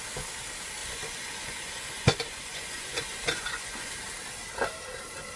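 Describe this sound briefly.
A burger patty sizzling in a small stainless steel camp pot, with the slotted spatula scraping and clinking against the pot now and then.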